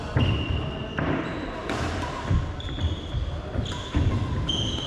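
Badminton rally: sharp knocks of rackets hitting the shuttlecock and footfalls, with short high-pitched squeaks of court shoes on the floor.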